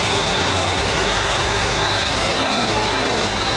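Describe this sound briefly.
Steady running noise of a motor vehicle, with a steady high-pitched tone over it.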